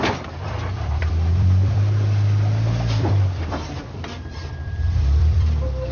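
Jeep Wrangler engine pulling at low speed over trail obstacles, swelling with the throttle twice, with a few sharp knocks.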